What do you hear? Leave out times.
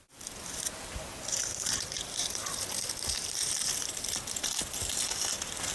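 Cured red rubbery casting mould being pulled apart by hand into its two halves, peeling away from the metal lure blank set inside.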